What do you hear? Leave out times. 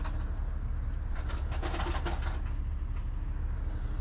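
Steady low rumble of heavy rotator tow trucks' diesel engines idling, with a few short clatters now and then.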